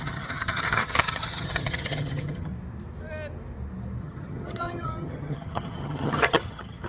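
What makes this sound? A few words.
skateboard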